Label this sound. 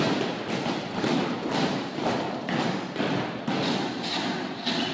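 footsteps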